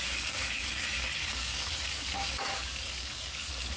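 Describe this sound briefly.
Pieces of silver carp sizzling steadily in hot oil in a metal kadai, nearly fully fried and browned, with a few sharp clicks along the way.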